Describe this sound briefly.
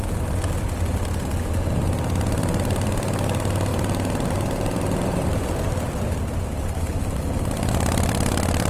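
Vintage Harley-Davidson V-twin motorcycle engine running under way, with wind rushing past.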